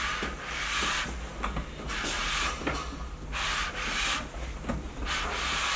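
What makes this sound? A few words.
hand tool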